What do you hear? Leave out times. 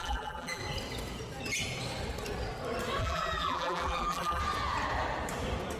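Busy badminton hall: echoing voices, squeaks of shoes on the wooden court floor, and a few sharp hits.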